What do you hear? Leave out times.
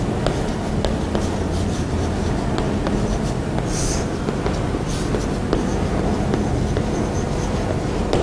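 Chalk writing on a chalkboard: faint scratching strokes with many sharp taps as the chalk touches down for each letter and line.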